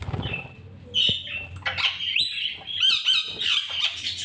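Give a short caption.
A flock of budgerigars in an aviary, chattering and squawking continuously with short, busy chirps, with bursts of wing flapping as birds take off and land.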